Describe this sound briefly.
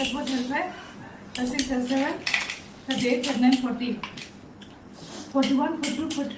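Empty snail shells clicking against one another and against ceramic plates as they are picked through and counted by hand: many light, irregular clinks.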